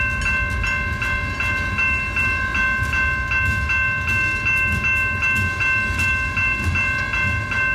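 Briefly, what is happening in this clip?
Freight train rolling past.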